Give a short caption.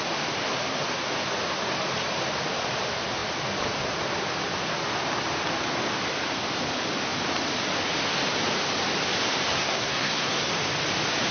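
Small waterfall splashing down over boulders into a rock pool.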